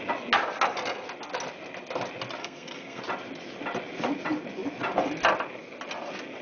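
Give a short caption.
Zinc sheet flashing being handled and pressed into shape by hand: irregular light knocks and clicks of the thin metal.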